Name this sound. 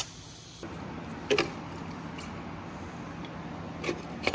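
compressed air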